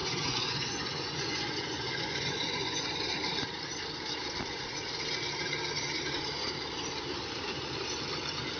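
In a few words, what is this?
combine harvester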